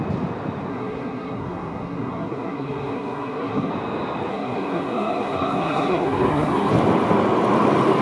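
Luas light-rail tram (an Alstom Citadis) approaching on street track and passing close by. Its running noise grows steadily louder, with a faint steady high whine over the rumble.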